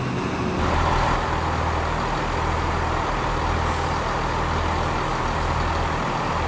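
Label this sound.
diesel railcar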